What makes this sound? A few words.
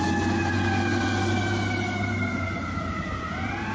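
fire truck siren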